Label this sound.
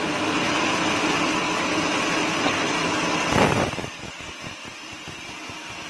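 band sawmill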